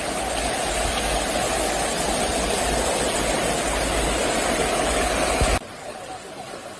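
Clear spring-fed stream rushing over shallow rapids, a steady noise of running water. About six seconds in it cuts abruptly to a much quieter, gentler flow.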